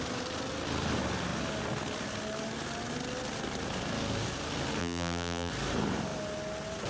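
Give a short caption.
Takeuchi TL12R2 compact track loader running a forestry mulcher head, the engine and spinning mulcher drum working under load as it grinds into brush and shreds branches. The machine's whine wavers up and down in pitch as the load on the drum changes.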